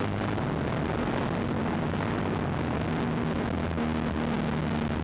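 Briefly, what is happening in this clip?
Engines of a group of quad bikes running as they ride past in a line, the pitch rising and falling as riders rev and ease off.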